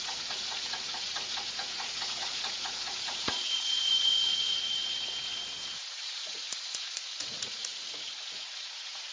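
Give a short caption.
Food frying in a pan: a faint steady sizzle with fine crackling.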